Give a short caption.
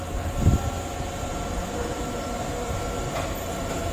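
Nankai 8000 series electric train approaching and running in alongside the platform.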